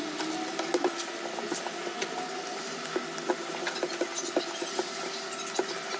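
Soft taps and pats of hands and tapioca-starch dough on a countertop, with one sharper knock about a second in, over a faint steady hum.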